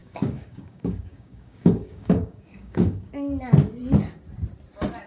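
A girl's voice, muffled and indistinct, with a run of sharp knocks and bumps about a second apart.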